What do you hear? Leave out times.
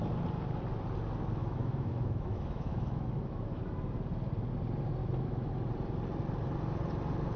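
Steady vehicle engine and road noise heard from a moving vehicle driving through city streets. The engine note wavers slightly up and down.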